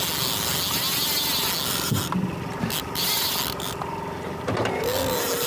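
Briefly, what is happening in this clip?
Electric downrigger winding its cable up.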